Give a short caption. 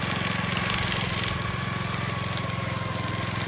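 Olive harvesting machine running: a small petrol engine drives a pole-mounted beater at a steady hum, with quick, irregular rattling clicks from the beater head working in the branches.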